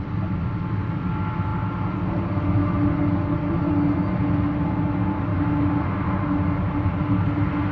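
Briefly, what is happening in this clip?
Loaded tank cars of an oil train rolling past on the rails: a steady, continuous rumble with a few faint thin high tones running over it.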